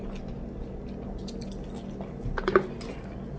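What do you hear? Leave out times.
Eating an egg roll: quiet chewing and crunching.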